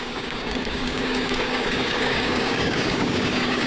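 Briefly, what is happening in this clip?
12-volt Power Wheels ride-on car driving on concrete: its hard plastic tires roll with a gritty, crunching noise over the steady hum of its electric motor and gearbox.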